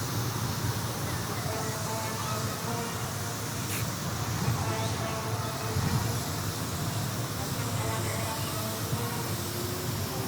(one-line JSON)
{"title": "brass band Bronkhorst, Netherlands - Harmonie", "date": "2018-07-08 15:45:00", "description": "Brass band in distance. Soundfield mic, stereo decode\nRecording made for the project \"Over de grens - de overkant\" by BMB con. featuring Wineke van Muiswinkel.", "latitude": "52.08", "longitude": "6.17", "altitude": "5", "timezone": "Europe/Amsterdam"}